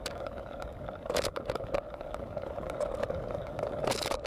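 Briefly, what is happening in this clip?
Mountain bike rolling fast over a rough dirt trail, heard through a handlebar-mounted camera: a steady rolling rumble from the tyres with many sharp knocks and rattles as the bike hits bumps and roots.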